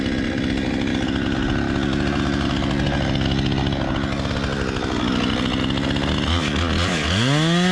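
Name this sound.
chainsaw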